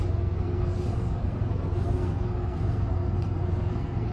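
A vehicle engine running steadily: a low, even hum with a faint steady higher tone over it.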